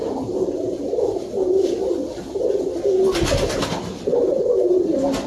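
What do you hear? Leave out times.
Several Koros tumbler pigeons cooing without pause, their low calls overlapping. A few short sharp sounds cut in now and then.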